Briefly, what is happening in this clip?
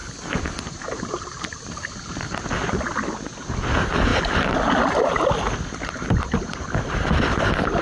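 Kayak paddle strokes.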